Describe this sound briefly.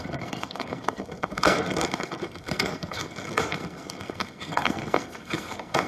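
Cardboard advent calendar door being pried and torn open by hand: irregular crinkling and tearing.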